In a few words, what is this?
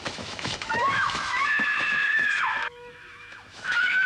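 woman screaming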